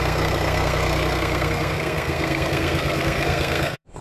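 Swaraj 855 FE tractor's three-cylinder diesel engine idling steadily, then cutting off suddenly near the end.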